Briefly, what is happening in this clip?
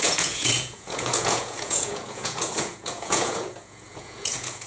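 Polythene kit bag crinkling and rustling as a grey plastic model sprue is worked out of it.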